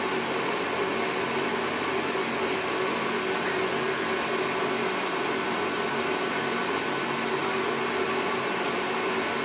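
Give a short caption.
Hammer blows on hot steel at an anvil while forging a claw hammer, over a steady background drone.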